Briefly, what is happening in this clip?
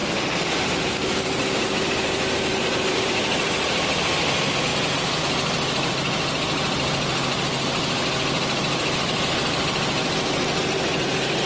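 Tour helicopter in cruising flight, heard from inside the cabin: a steady, even drone of engine and rotor with a low hum.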